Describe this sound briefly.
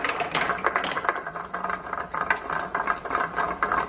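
Marbles and small toy vehicles rolling down wooden HABA ramp and track pieces, a continuous fast clatter and rattle of rolling and knocking. The sound changes abruptly several times.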